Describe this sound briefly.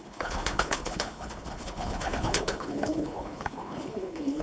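Domestic pigeons cooing while they feed.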